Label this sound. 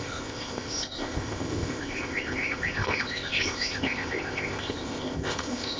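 bird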